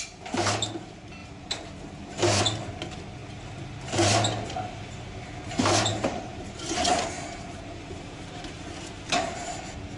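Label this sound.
metalworking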